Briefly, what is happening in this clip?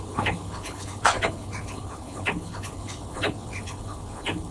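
Antique longcase clock ticking steadily and faintly.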